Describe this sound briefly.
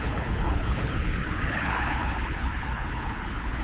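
City street ambience: a steady low rumble of traffic.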